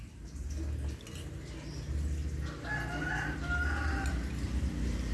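A rooster crowing once, starting about two and a half seconds in and lasting about a second and a half.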